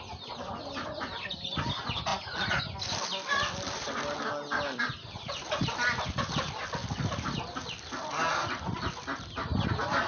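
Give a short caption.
A flock of domestic chickens clucking continuously while feeding, many birds calling over each other.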